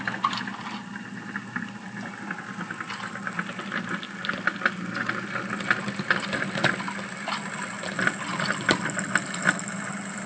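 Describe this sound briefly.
HO scale model train running on its track.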